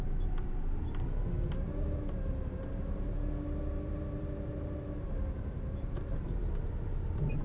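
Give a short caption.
Isuzu front-lift rubbish truck running under hydraulic load as its forks lift a bin over the cab: a steady engine rumble with a pump whine that rises and falls in pitch several times as the joystick is worked.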